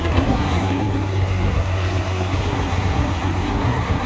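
Semi truck's diesel engine idling steadily, having just been started.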